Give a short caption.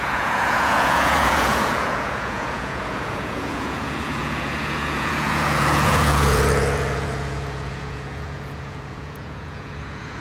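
Two cars passing one after the other on the road, their tyre noise swelling and fading.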